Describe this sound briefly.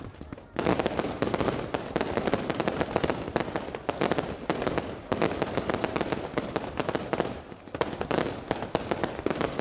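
Fireworks display: a dense, nearly unbroken stream of bangs and crackling from bursting shells, with only brief lulls.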